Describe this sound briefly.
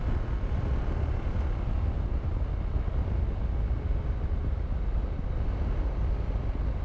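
Honda NC750X DCT motorcycle on the move, heard from the rider's camera: a steady low rush of wind and road noise over the running engine.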